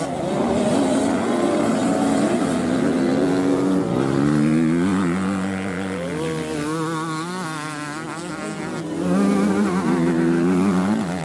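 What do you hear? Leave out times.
Several motocross bikes racing. Their engines rev up and down through the gears, overlapping, with the pitch rising and falling as they pass.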